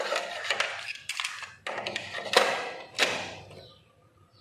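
A string of plastic clicks and clacks from a National portable cassette radio's tape compartment as a cassette is put in and the door is pushed shut. A few more clicks come near the end.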